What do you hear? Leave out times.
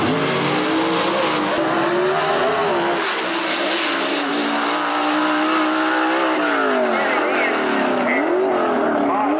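A/Gas gasser drag-racing cars' engines revving on the strip.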